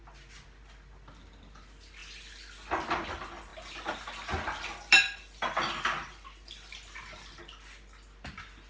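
Tap water running for a few seconds, with one sharp metal clink partway through. A faint steady hum underneath.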